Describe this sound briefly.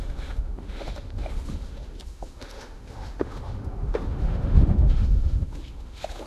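Wind buffeting the microphone on an open fishing boat, a low rumble with water slapping the hull and scattered light knocks.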